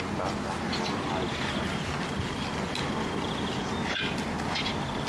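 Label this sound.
tapir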